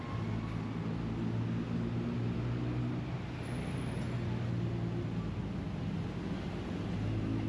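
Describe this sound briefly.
Roadside city traffic: the steady wash of passing cars and motorbikes.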